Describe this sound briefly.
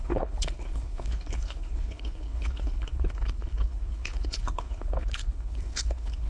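Close-miked chewing and biting on a crumb-coated fried snack: irregular crunchy clicks and mouth sounds, over a steady low hum.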